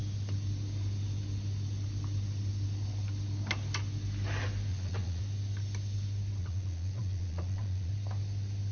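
Light metallic clicks and scrapes of a brake caliper's anti-rattle spring clip being prised and pressed into place by hand, with two sharp clicks about three and a half seconds in and a few more near the end, over a steady low hum.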